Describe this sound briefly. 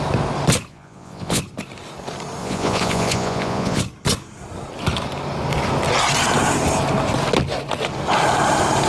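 Pneumatic coil roofing nailer (Bostitch) firing nails through asphalt shingles, sharp shots mostly in quick pairs with long gaps. In between, shingles scrape as they are slid into place on the roof.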